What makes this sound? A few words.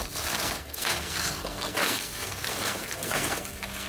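dry grass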